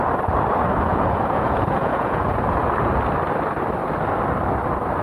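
Wind buffeting the microphone of a bicycle-mounted action camera while riding, a steady low rushing noise with road and traffic sound beneath it.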